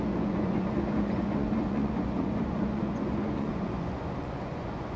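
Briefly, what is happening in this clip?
Crawler hydraulic excavator's diesel engine running steadily as the machine swings and works its boom in a river.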